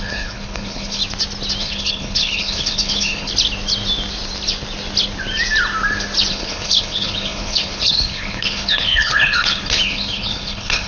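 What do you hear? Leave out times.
Hammer striking a steel chisel into a stone grave slab, stone carving.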